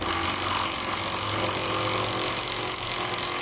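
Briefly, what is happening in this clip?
Power drill driving screws into the wooden greenhouse frame, running in about five bursts that start and stop sharply.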